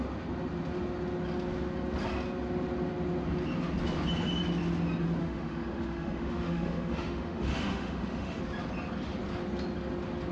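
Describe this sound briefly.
Cabin noise of a BMC Belde city bus on the move: its Cummins ISBe 6.7 diesel and ZF Ecomat 6HP504C automatic gearbox running.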